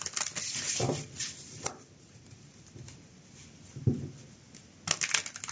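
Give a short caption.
A deck of tarot cards being shuffled by hand.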